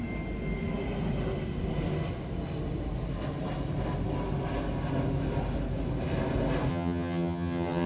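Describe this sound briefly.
Tri-Rail diesel locomotive approaching slowly, its engine rumbling steadily and growing a little louder.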